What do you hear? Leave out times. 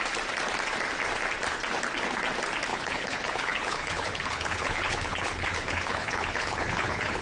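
Audience applauding, starting all at once and holding steady.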